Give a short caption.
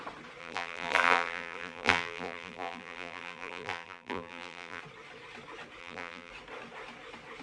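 Wire whisk beating a leche flan custard mixture in a stainless steel bowl, the metal wires clinking and scraping against the bowl.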